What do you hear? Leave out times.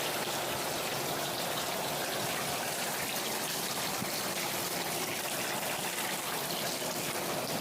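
Steady rushing of water, with a few faint low knocks and a couple of sharp clicks.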